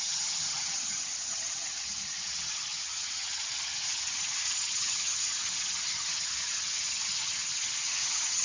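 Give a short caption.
Hornby OO scale model train running on sectional track, its small motor and wheels making a steady hissing whir that swells each time the train passes close by, several times over.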